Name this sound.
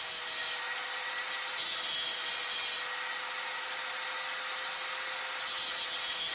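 angle grinder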